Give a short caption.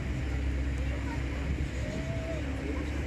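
Outdoor city ambience.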